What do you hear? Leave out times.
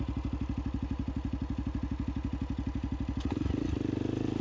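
Off-road motorcycle engine running.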